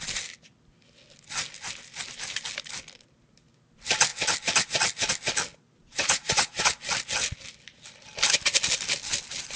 shaking can filled with oatmeal, grains, or other granules
Clean, dry recording of a roughly half-filled metal can (the ribbed kind used for most canned food - probably steel, tin, or a blend of the two) containing dry oatmeal being shaken. A variety of forces and speeds were used to create a diverse assortment of sounds. Originally recorded specifically for canned oatmeal sounds, but could easily work for shaken cans containing most kinds of tiny, dry granules such as rice, nuts, grains, etc. A metal can was used for the unique, metallic timbre it produces - a glass jar or plastic container would sound different.